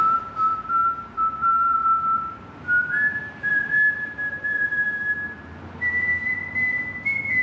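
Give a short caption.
A man whistling a slow tune in long held notes. They climb step by step over the first two-thirds.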